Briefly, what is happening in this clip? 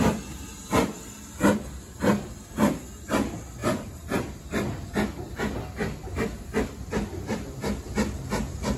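BR Standard Class 9F 2-10-0 steam locomotive pulling its train away from the station.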